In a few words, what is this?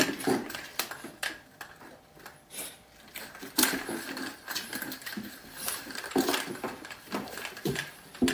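window blinds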